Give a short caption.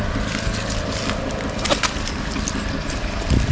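A steady low engine drone, with scattered small clicks and rustles as a wet fishing net is handled on the muddy bank.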